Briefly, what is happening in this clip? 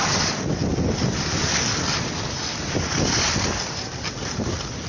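Air rushing over the microphone of a moving camera together with a steady hiss and scrape of edges sliding over snow, as a rider travels down a ski slope.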